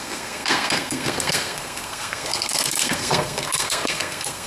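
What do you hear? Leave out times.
Ratchet wrench clicking in quick runs of ticks while the rear brake drum's guide bolts are screwed in.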